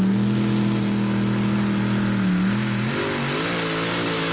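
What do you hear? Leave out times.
Multi-engine Modified-class pulling tractor running hard under load against the sled, its high, steady engine note wavering slightly.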